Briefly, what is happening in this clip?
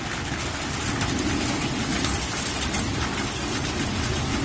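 Steady rain falling on a puddle and wet concrete pavement: many small drop hits over an even hiss.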